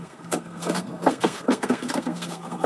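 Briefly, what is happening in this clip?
Small foam roller spreading glue along the wooden lattice bars of an old window: a faint, irregular patter of small sticky ticks and taps.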